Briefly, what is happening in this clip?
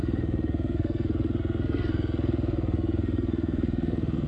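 KTM EXC four-stroke single-cylinder enduro bike engine running close to the camera while riding a dirt trail.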